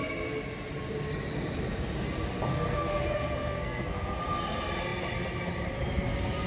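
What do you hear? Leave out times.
LNER Hitachi Azuma train pulling out, its traction equipment whining in several tones that rise slowly as it gathers speed.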